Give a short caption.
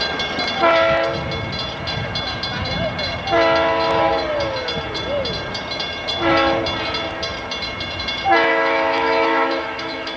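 Diesel locomotive's multi-chime air horn sounding four blasts.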